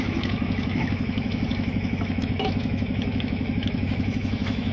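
A motor running steadily at idle with a rapid, even pulse, under a faint hiss; one sharp click about halfway through.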